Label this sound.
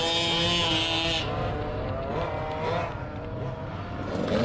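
motorcycle engine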